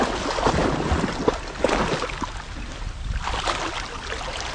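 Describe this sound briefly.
Shallow sea water splashing and sloshing in irregular bursts, from a person wading and two Dobermans swimming close by.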